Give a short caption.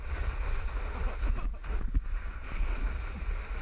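Plastic sled sliding fast over packed snow: a steady scraping rush of the hull on the snow with a heavy low rumble of wind and vibration on the camera's microphone.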